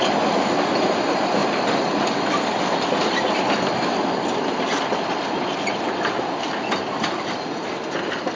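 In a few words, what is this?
train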